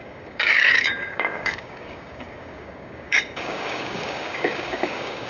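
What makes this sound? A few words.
tea glasses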